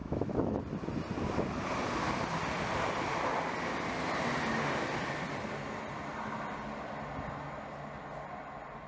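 Chiltern Railways diesel multiple unit passing through the station at speed. Its running noise builds over about two seconds, is loudest as the train goes by about three and a half seconds in, then fades slowly as it draws away. Wind buffets the microphone at the start.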